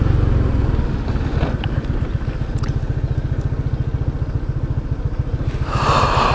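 A scooter's engine runs under the rider, with a steady low rumble and rapid even pulsing, mixed with wind noise on a helmet-mounted camera while riding. A brief louder rushing sound comes about five and a half seconds in.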